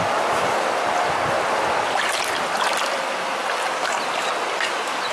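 Water sloshing and splashing in a shallow plastic kiddie pool as a dog wades and steps about in it, over a steady hiss, with a few sharp splashes near the end.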